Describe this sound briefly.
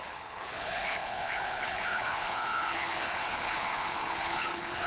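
Dolmar corded electric chainsaw cutting into beech wood, a steady motor whine over the rasp of the chain.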